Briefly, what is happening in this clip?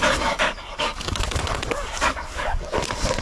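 Labrador retriever panting hard while working a scent.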